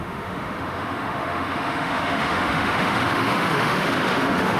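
Cessna 172K Skyhawk's four-cylinder Lycoming engine and propeller running steadily as the light plane flies in on approach, growing louder as it nears and peaking about four seconds in.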